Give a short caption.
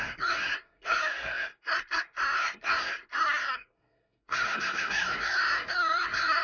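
Mouth-blown crow call worked in a long, nearly continuous run of rapid, raspy caws, imitating a fighting or excited crow.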